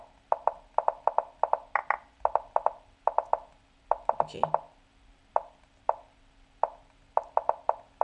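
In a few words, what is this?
chess move sound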